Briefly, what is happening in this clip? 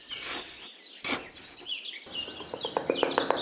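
A small hand trowel digging and scraping in damp sand in many short, irregular strokes.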